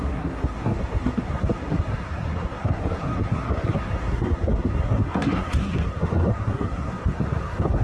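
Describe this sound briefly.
John Deere 280 skid steer's 4.5-litre four-cylinder Powertech diesel running steadily as the loader drives and raises and lowers its bucket.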